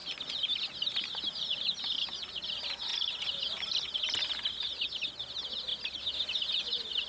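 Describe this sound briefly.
A large flock of baby chicks peeping constantly, many high, short peeps overlapping.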